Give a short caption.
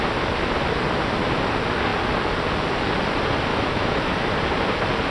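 Motors and propellers of a 5-inch FPV quadcopter in flight, picked up on board.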